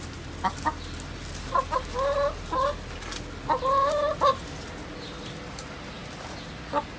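Backyard hens clucking: a few short clucks, then two longer drawn-out pitched calls about two and four seconds in, and one more cluck near the end.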